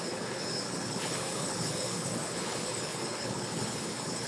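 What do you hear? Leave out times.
Hexacopter's electric motors and propellers running steadily in flight, a constant whine made of several high tones over a hum.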